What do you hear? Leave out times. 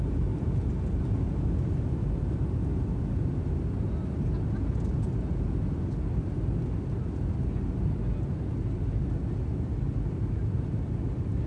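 Steady low rumble of jet airliner cabin noise from the engines and airframe while the plane moves along the ground before takeoff.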